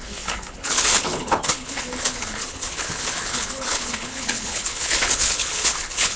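Pen tip scratching on ruled notebook paper while letters are written by hand, as a run of short scratchy strokes starting about a second in.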